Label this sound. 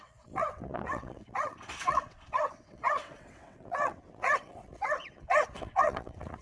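dog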